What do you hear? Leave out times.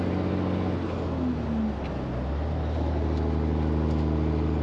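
Heavy diesel semi-truck engine running under load while driving.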